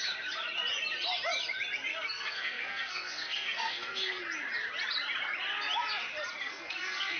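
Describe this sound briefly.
Several caged white-rumped shamas (murai batu) singing at once: a dense, unbroken tangle of overlapping whistles, chirps and harsh notes.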